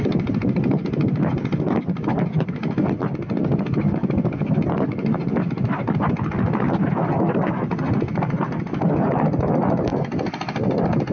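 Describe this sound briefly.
Engine of a wooden river boat running steadily under way as it passes, with wind buffeting the microphone.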